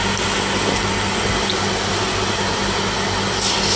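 A steady electric motor hum with background hiss. Near the end comes a brief rustle of plastic sheet being handled.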